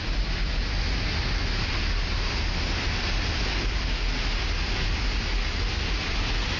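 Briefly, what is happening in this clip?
Steady rush of wind and water: wind buffeting the microphone over the hiss of spray and wash thrown up by a pilot boat running at speed alongside a ship's hull.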